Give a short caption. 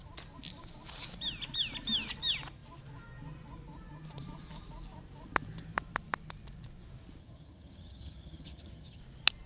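Plastic lollipop wrappers crinkling and crackling as they are peeled open by hand.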